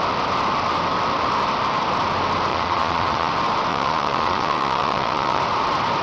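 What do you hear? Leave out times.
Steady, loud machinery noise of a steel melting shop during tapping of molten steel from an LD converter.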